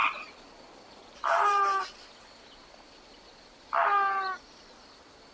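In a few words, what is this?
flamingo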